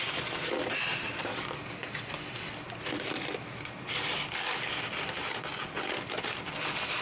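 A knife blade slicing through the packing tape on a cardboard box, in irregular scraping strokes with the tape crackling and tearing.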